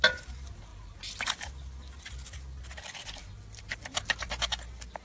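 Kitchen knife scraping and cutting raw fish flesh on a wooden cutting board: a sharp knock about a third of half a second in, then scratchy scrapes and a quick run of ticks near the end, over a steady low rumble.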